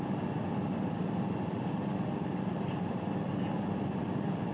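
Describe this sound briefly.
Steady low hum with hiss, unchanging throughout: background machine or room noise.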